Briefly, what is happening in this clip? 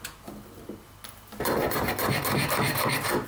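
Wood rasping against wood.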